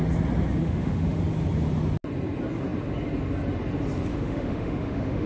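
Steady low rumble of heavy machinery with a hum. It drops out for an instant about two seconds in, then carries on with a higher hum.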